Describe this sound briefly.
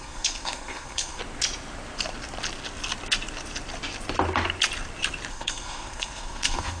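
Close-up eating sounds: scattered sharp clicks of chewing and of wooden chopsticks against a paper rice bowl.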